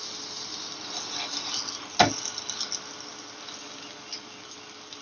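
Potato and egg pancake frying in a nonstick pan: faint sizzling with small crackles, fading slowly, and one sharp tap about two seconds in.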